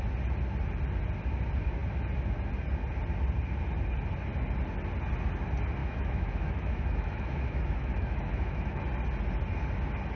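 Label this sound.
train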